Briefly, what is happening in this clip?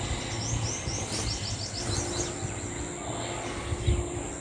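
Rose-ringed parakeets calling.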